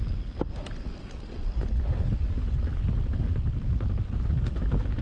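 Wind buffeting the microphone over the low rumble of a mountain bike rolling along a dirt trail, with scattered sharp rattles and clicks, one of the loudest about half a second in.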